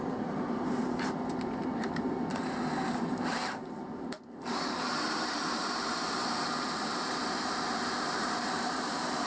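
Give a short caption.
A hand-held power sanding pad grinding against a spinning wooden bowl on a lathe, with a high motor whine and the rasp of abrasive on wood.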